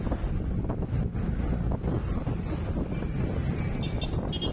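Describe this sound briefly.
Traffic noise heard from inside a moving vehicle: the steady rumble of its engine and tyres, with other cars and motorcycles on the road.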